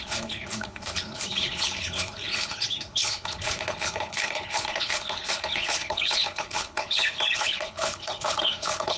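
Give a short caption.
Caged budgies and lovebirds chirping and chattering, with rapid wing flutters as they are misted with water.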